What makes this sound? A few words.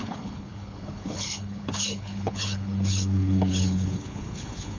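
vehicle engine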